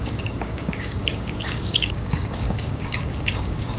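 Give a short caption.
Pomeranian eating from a bowl.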